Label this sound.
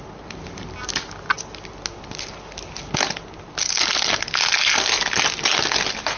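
plastic wrap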